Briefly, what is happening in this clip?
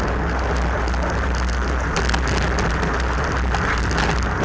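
Loud, steady wind buffeting on the microphone of a camera riding on a racing bicycle, with scattered knocks and rattles as the bike rolls over a rough gravel track.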